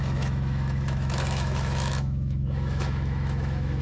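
A vehicle engine idling steadily, its low, even pulsing unchanged throughout, with a rushing noise over it that drops away briefly about halfway through.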